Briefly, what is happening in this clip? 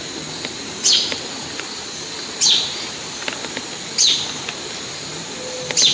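Rainforest ambience.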